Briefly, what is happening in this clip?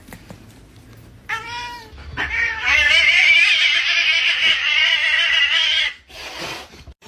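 Cats meowing: short calls.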